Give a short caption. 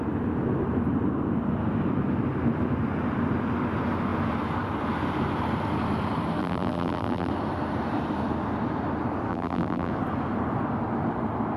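Steady outdoor roar of airport and road traffic, even in level throughout, with faint steady whining tones that come and go.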